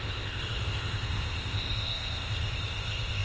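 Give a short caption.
Train running past.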